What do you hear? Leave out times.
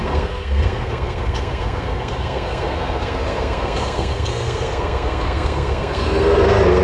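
Formula offroad buggy's engine revving hard under load as it climbs a steep dirt slope, its pitch swinging up and down again and again.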